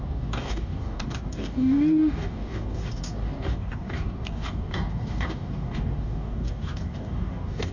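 Eating sounds: chopsticks and a fork clicking against a stainless steel cup and plate, and crunchy chewing of young-radish kimchi. About one and a half seconds in comes a short hummed voice sound that rises slightly in pitch.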